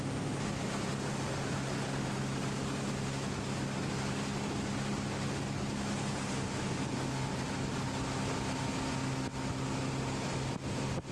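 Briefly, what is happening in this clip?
Bass boat's outboard motor running steadily at high speed through a narrow channel, over a broad rush of wind and water noise.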